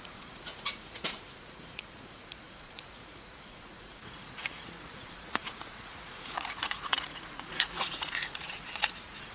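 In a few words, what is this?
camp gear handling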